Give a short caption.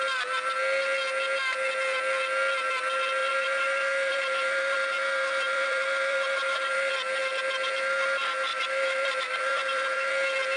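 Handheld electric rotary tool with a small burr grinding the aluminium weld at the edge of a cylinder bore on an alloy engine block.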